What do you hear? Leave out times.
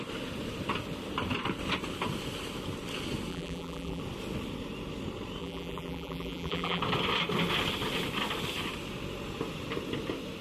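JCB backhoe loader's diesel engine running steadily while the backhoe bucket scoops river water and pours it out.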